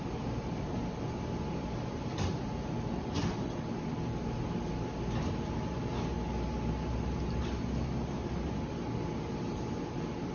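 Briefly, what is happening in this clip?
Steady low rumble and hum of an Amtrak passenger train standing at the platform, with scattered sharp clicks and knocks.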